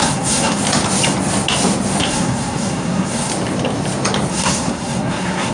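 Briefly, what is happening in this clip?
Whiteboard being wiped clean by hand: a series of soft, quick rubbing strokes across the board's surface.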